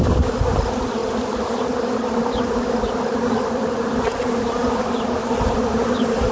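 Honey bees of an opened hive buzzing around a frame of brood comb: a steady, even hum.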